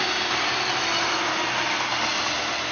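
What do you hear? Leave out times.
Diesel multiple unit passing close and pulling away: wheel-on-rail noise over the drone of its diesel engine.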